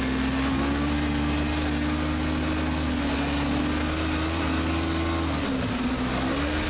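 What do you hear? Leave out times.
Snowmobile engine running under way.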